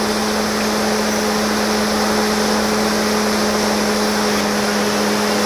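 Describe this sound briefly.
Diesel engine of a heavy forestry machine running steadily and loudly.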